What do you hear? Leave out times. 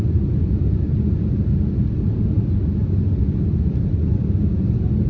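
Steady low rumble of engine and airflow noise inside the cabin of a Boeing 787-9 airliner on final approach, heard from a window seat over the wing.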